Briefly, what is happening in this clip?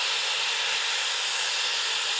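Safety valves of a GWR King class 4-6-0 steam locomotive (No. 6023 King Edward II) blowing off in a loud, steady hiss. This means the boiler is at full working pressure.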